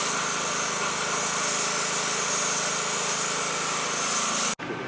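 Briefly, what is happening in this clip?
New Holland 1915 forage harvester's engine running steadily at close range.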